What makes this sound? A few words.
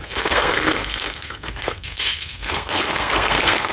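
packaging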